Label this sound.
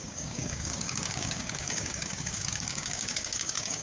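dove wings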